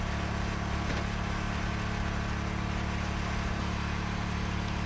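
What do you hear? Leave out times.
Small gas engine of a hydraulic log splitter running steadily.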